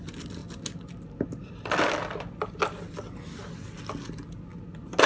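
Small plastic game figures clicking and clattering as they are handled and dropped into the game box, with two louder rattles, about two seconds in and near the end, as handfuls go in.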